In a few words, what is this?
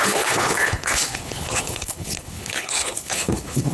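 applause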